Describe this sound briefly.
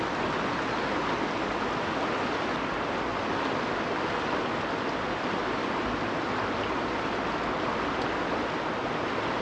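Fast-flowing river: a steady, even rush of running water.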